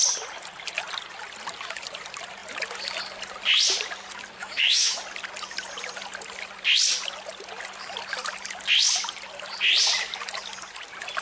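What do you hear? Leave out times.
Kapas tembak bulbul calling.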